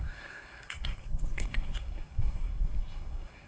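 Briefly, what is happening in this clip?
A few small metal clicks and clinks as needle-nose pliers and the small parts of a diesel fuel shutoff solenoid are handled over a stone tabletop.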